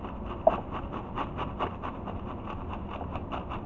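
Light rustling with a quick run of small clicks and taps as loose pieces are tipped and shaken from a plastic baggie into a bucket, with one sharper tick under a second in.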